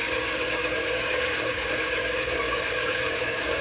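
Mini lathe running steadily, spinning a PVC pipe tee in its chuck while an end mill held in the tailstock is fed slowly into it.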